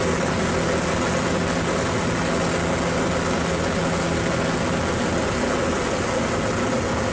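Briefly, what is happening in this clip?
Pitts Special biplane's piston engine and propeller droning steadily in cruise, heard from the cockpit.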